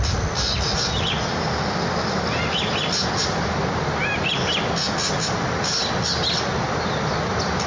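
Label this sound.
bird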